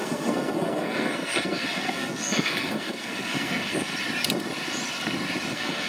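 Distant GBRf Class 66 diesel locomotive working, heard as a steady low rumble with a few faint high chirps over it.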